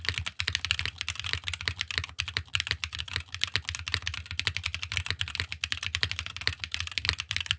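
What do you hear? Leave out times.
Mechanical keyboard fitted with stock, unlubricated Tecsee RAW long-pole linear switches (mixed nylon housing, HPE stem) being typed on, a dense clatter of key presses.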